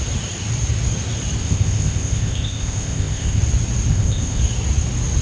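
Steady high-pitched insect drone over a low rumble, with a few faint short chirps scattered through.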